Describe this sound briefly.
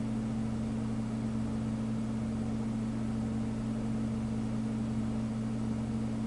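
A steady low electrical or fan-like hum.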